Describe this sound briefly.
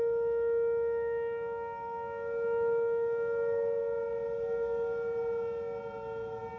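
Outdoor warning sirens sounding a steady tone, more than one at once.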